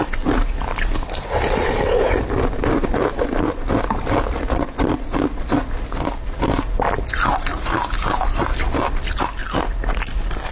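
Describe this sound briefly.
Close-miked biting and crunching of thin ice set with pomegranate seeds, a steady run of sharp cracks and crunches as it is chewed.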